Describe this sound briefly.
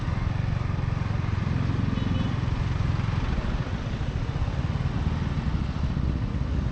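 Yamaha XSR155's single-cylinder engine running through its stock exhaust while riding, its note rising and easing as the throttle changes.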